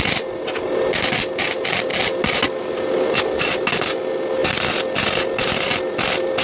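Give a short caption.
Wire-feed welder arc crackling and sputtering in many short bursts with brief pauses between, as a crack in a steel exhaust pipe is welded. A steady hum runs underneath.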